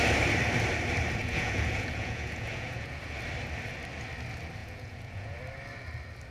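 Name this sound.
snowmobile engine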